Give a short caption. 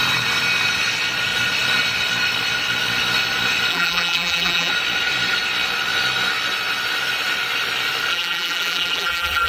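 Handheld electric circular saw cutting a long straight line through a plywood sheet.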